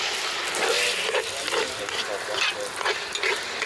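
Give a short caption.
Minced beef sizzling and frying in a cast-iron Dutch oven.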